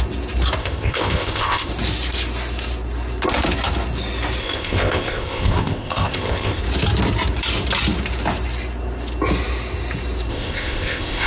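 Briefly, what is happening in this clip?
Scattered rustles, light clicks and knocks of electrical wires being handled and pulled through the bilge by gloved hands, over a low steady hum.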